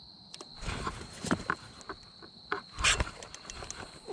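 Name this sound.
handling noise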